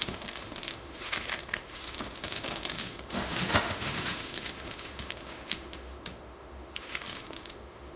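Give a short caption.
A gloved hand scooping and turning over Sobianek Gold eco-pea coal in a woven plastic sack: the small lumps clatter and grind against each other and rustle against the sack in several bouts, with quieter pauses between.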